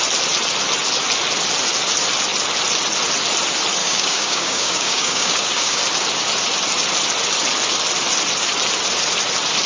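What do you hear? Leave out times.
Steady rain falling, an even hiss of drops with no thunder.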